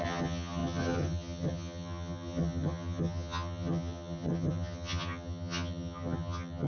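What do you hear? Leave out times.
Pan of water at a boil, bubbling.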